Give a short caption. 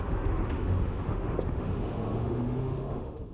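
Small sedan driven hard on a dirt course. The engine fades as the car goes away.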